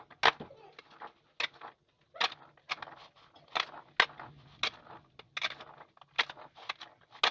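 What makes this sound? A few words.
spoon and bowl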